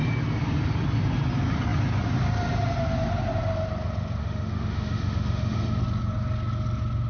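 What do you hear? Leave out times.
Double-stack intermodal freight train passing close by: steel wheels rolling over the rail joints with a high metallic squeal that slides down in pitch.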